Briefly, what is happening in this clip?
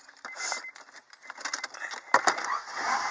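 Clicks, knocks and rustling from handling things in an Acura's cabin and glove box.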